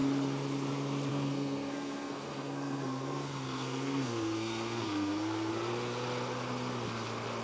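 Jet ski engine running at speed, a steady drone over the hiss of spray, its pitch shifting about four seconds in.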